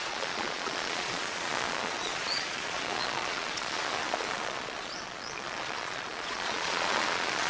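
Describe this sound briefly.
Small waves breaking on a sandy beach and washing up over the sand at the water's edge.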